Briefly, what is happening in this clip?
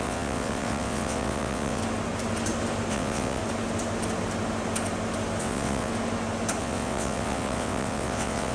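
Steady low hum of idling diesel train engines, its pitch unchanging, with scattered light sharp ticks over it.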